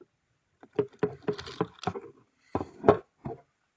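A quick, irregular run of about a dozen knocks and clatters, things being handled and bumped close to the microphone.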